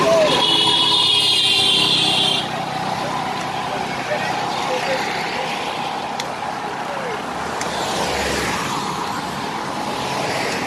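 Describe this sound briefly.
Road traffic passing on a bridge.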